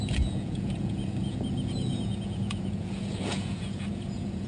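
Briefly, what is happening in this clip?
A steady electric motor hum from a bow-mounted trolling motor on a bass boat.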